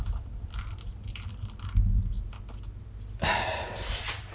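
Hot water poured from an electric kettle onto coffee grounds in a Hario pour-over dripper: a faint trickle with light ticks. About three and a half seconds in, a louder rushing hiss starts.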